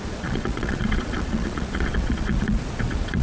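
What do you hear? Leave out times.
Great tit pecking at seed in a wooden feeder tray: irregular sharp taps and clicks, several dozen, a few louder knocks among them, over a low background rumble.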